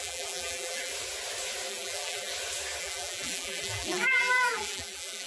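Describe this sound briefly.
Ragdoll cat meowing for attention.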